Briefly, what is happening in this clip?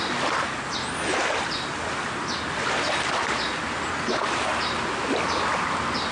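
Small freshwater lake waves lapping on the shore.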